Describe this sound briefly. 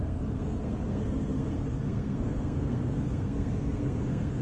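Stroked 3.0-litre BMW inline-six (S50B30 US crank and pistons in an M50B25 iron block) running hard in a BMW E36 on track, heard from inside the cabin, its revs rising and falling through the gears.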